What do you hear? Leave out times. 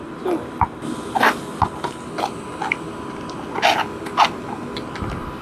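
Basketball play on an outdoor asphalt court.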